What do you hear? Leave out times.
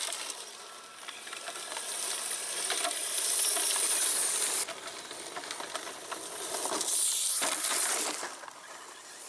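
Exceed RC Ace Tiger radio-controlled rally car driving on loose gravel: tyres crunching and spraying stones, with a high motor and gear whine that rises as it speeds up. The sound swells and fades several times as the car comes near and moves away.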